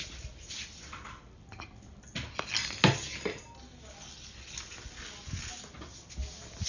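Scattered taps, knocks and rustling from a cat playing with a small toy ball on a wooden laminate floor. A sharp knock about two and a half seconds in is the loudest.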